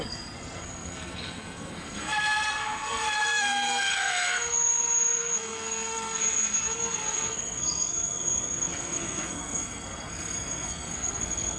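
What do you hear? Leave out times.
Steel wheels of a slow-moving train squealing against the rails.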